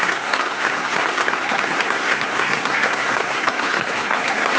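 Audience applauding steadily: many hands clapping at once, with single sharp claps standing out from the mass.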